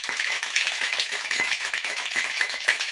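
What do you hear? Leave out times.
Ice rattling hard inside a Boston shaker, a steel tin sealed over a pint glass, being shaken vigorously. A single tap comes as the tin is seated on the glass.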